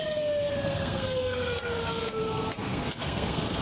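A siren that rises briefly, then winds slowly down in pitch for about three seconds over steady market din. A few dull knocks fall in the second half as a wooden club strikes the fish-cutting blade.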